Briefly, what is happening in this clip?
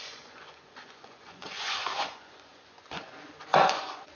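Kitchen utensils handled against a plastic mixing bowl of whipped cream.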